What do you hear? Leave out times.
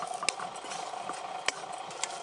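Kitchen work sounds: gram flour is tipped into a dry aluminium wok and stirred with a spatula, and roasted whole spices are ground on a stone slab (sil) with a stone roller.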